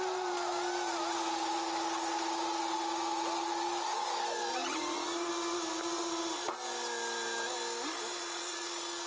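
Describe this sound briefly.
Prentice 2124 grapple truck's diesel engine and loader hydraulics, sped up by the time-lapse into a high, steady whine. The pitch shifts up and down as the grapple lifts logs.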